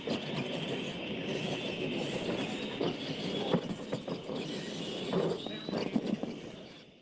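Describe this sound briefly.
Electric R/C monster truck whining as it drives on dirt.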